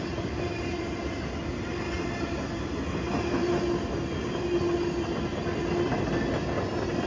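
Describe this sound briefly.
Freight train cars (tank cars, covered coil cars and boxcars) rolling past at close range: a steady, loud noise of steel wheels running over the rails. A steady-pitched wheel squeal comes and goes several times.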